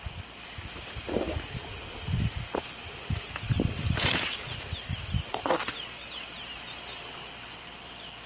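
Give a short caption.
A steady, high-pitched drone of insects runs throughout.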